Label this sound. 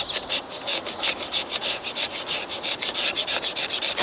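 knife scraping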